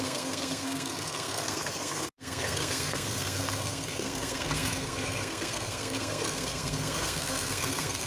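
Chicken and tomato-onion masala sizzling in oil in a wok as it is stirred with a wooden spoon during the bhuna (frying-down) stage. A steady hiss, broken off for a moment about two seconds in.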